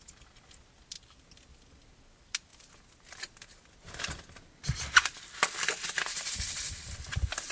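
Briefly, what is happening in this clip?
Plastic piping bags crinkling and rustling as they are squeezed out into a glass bowl of slime ingredients, with scattered small clicks and a few soft low thumps.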